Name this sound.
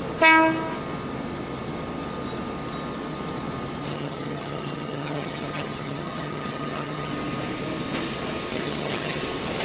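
electric train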